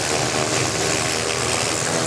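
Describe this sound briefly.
Hughes light helicopter running on the ground after a cold start, engine and turning main rotor going steadily with a high whine over the noise.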